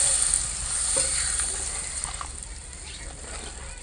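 Water poured into a hot steel kadhai of frying onion-tomato masala, hissing and sizzling as it hits, then fading away over a few seconds, with a few scrapes of the steel spatula stirring the pan.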